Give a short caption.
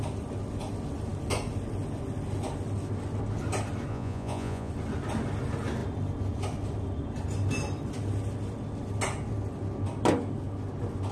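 About half a dozen sharp clinks and knocks of utensils against steel bowls as chopped onion is scooped and scattered onto a sandwich layer, over a steady low hum.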